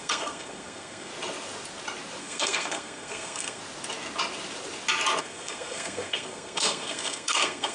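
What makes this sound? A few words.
spanner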